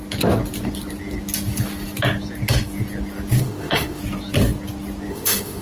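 About seven light, irregular clicks and taps as old pliers and a thin sheet-metal band are handled and worked together to form a homemade piston ring compressor. A faint steady hum sits underneath.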